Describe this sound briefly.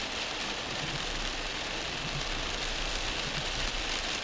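Heavy rain drumming on a car's roof and windscreen, heard from inside the cabin. Under it is the low, steady hum of the car's engine idling in stop-and-go traffic.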